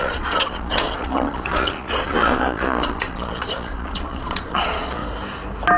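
Close-up eating sounds of roast duck curry and rice eaten by hand: chewing, lip smacks and the wet squelch of fingers mixing rice, a quick scatter of small clicks throughout. A brief squeak comes about six seconds in, and the loudest wet burst just before the end.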